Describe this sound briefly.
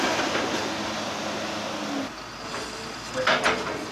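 Heavy diesel construction machine running under load, with scattered metal clanks and knocks.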